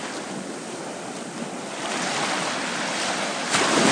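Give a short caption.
Small bay waves washing up over a sandy beach.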